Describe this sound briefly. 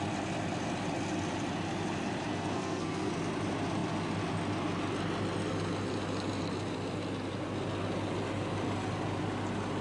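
Baroness crawler flail mower's three-cylinder diesel engine running steadily under load while its Y-blade flail rotor cuts tall grass.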